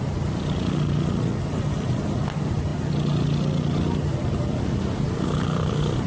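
Domestic cat purring steadily while being scratched, the purr swelling and easing every couple of seconds with its breathing. There is a single sharp click about two and a half seconds in.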